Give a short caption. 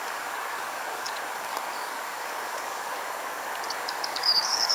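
Distant approaching EU07 electric locomotive and its passenger coaches running on the rails, a steady far-off rush of noise that slowly grows louder.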